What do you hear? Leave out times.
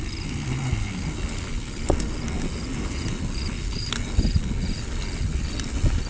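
Mountain bike rolling down a rough trail: a steady rumble of tyres, rattle and wind on the microphone, with a few sharp knocks from the bumps and a light, evenly spaced ticking.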